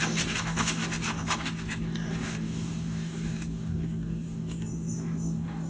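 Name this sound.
scratch-off ticket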